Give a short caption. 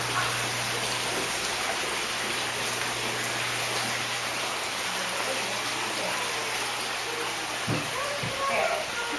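Indoor children's play-area ambience.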